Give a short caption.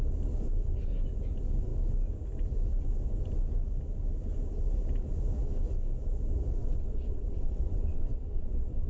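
Amtrak Capitol Limited passenger train in motion, heard from aboard.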